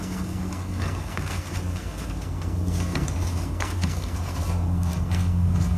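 Fingers peeling and picking the old black covering off a door card's backing board, giving scattered faint crackles and ticks over a steady low hum that grows a little louder about halfway through.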